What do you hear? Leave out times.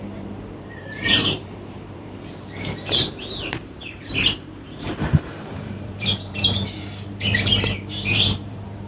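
Small birds chirping in short, irregular bursts over a faint steady low hum.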